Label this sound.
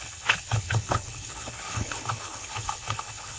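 bar nut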